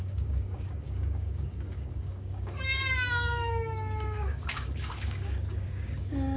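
A wet tabby cat, held in a basin of water during a bath, meows once about two and a half seconds in: a long, drawn-out meow that slides down in pitch.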